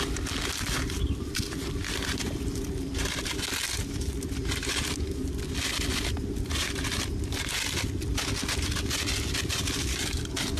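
Irregular bursts of rustling and crinkling as a hand handles a plastic bag of grain bait and scatters the grain through the grass.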